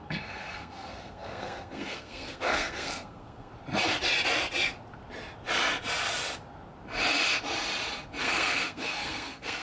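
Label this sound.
breathing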